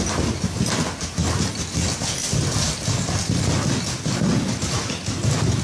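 Hoofbeats of a ridden paint cross gelding on soft arena footing: a steady rhythm of low, dull thuds, a few a second.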